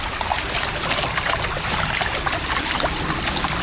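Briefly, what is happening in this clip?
Shallow stream trickling over stones.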